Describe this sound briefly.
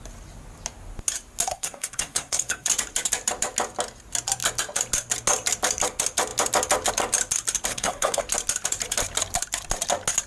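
Wire whisk beating eggs in a stainless steel pot.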